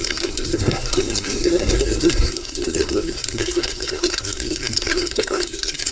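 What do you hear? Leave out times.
Moving water heard from below the surface: a muffled, steady wash with an unchanging low hum underneath and occasional low rumbles.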